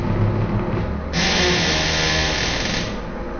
doors, Karl Liebknecht Straße, Berlin, Germany - afternoon creaky lullaby for wind and traffic noise, bathroom doors